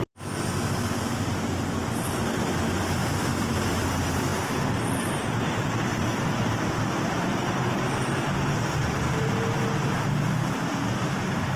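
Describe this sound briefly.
Steady road traffic from a busy city street: cars, vans and motorcycles passing.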